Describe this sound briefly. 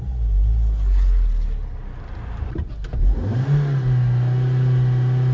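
Volkswagen Saveiro pickup's engine heard from inside the cabin under acceleration.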